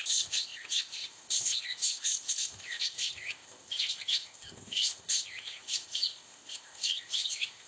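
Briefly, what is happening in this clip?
Pet budgerigars chirping and chattering in a cage.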